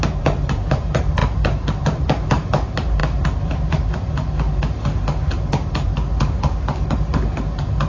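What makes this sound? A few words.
back patting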